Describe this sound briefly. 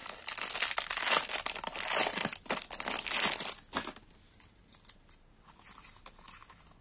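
Plastic packaging being crinkled and torn open by hand.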